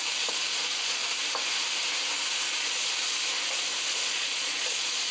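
Strips of sirloin beef sizzling steadily in a hot wok as they brown, with a few light knocks of the wooden spatula stirring them against the pan.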